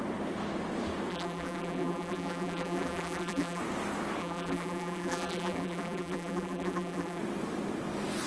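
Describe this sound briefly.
A fire hose hisses steadily as it sprays water onto a burning car, over the steady drone of a fire engine's pump.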